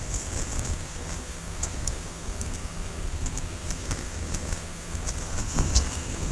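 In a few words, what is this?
wild turkey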